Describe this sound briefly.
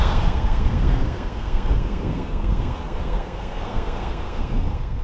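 Wind buffeting the microphone, a heavy fluttering rumble, with a faint steady engine hum underneath.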